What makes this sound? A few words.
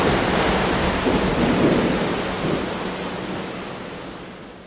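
rain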